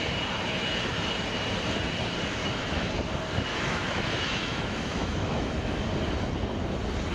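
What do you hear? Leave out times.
Boeing 777-200ER's GE90 turbofan engines running at taxi power, a steady jet whine over a low rumble.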